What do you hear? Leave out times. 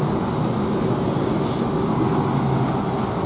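Great Western Railway Class 165 diesel multiple unit running at speed, heard from inside the carriage by the doors. Its underfloor diesel engine and the wheels on the rails make a steady, even drone.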